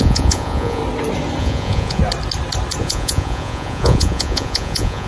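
Light metallic clicks and clinks in a few short clusters, with a creak: a chain-link gate and its hanging chain being handled. A soft knock comes about four seconds in.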